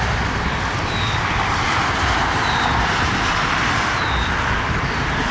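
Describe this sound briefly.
Jet aircraft engine noise.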